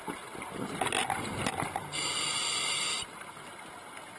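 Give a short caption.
Scuba regulator breathing heard underwater through a camera's waterproof housing.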